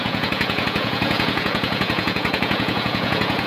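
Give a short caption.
A sawmill's engine running steadily, with a fast, even rattle that holds the same pace.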